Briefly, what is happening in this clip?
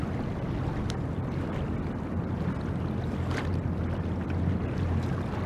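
Steady low rumble of wind on the microphone over the rush of river water, with a few faint clicks.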